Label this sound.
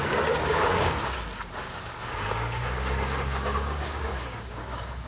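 SUV engine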